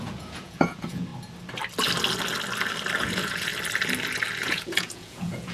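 Water running from a water dispenser's spigot into a mug, starting about two seconds in and stopping about a second before the end. A light knock comes just before a second in.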